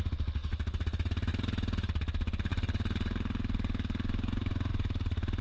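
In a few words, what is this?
ATV engine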